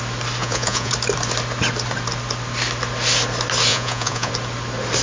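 Typing on a laptop keyboard, the 17-inch 2007 MacBook Pro's: quick runs of key clicks with short pauses between them, and a few harder keystrokes later on.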